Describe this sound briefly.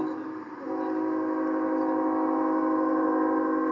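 Locomotive air horn sounding long blasts, a steady chord of several notes.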